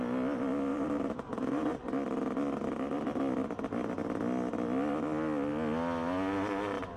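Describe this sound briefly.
Dirt bike engine revving up and down repeatedly as it is ridden along a bumpy dirt track, with short knocks and rattles from the bike over the bumps.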